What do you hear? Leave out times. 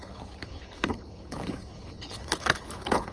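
A flock of backyard chickens foraging on scattered strawberries in the dirt: irregular soft pecks and scuffs, over a steady low hum.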